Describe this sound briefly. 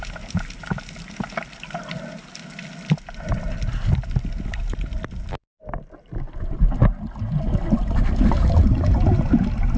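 Muffled rush and slosh of seawater picked up by a camera held underwater, loudest in the low end.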